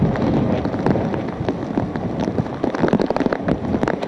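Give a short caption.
Hurricane-force wind and driving rain, a loud, continuous rush that surges in gusts, full of sharp crackles and pops.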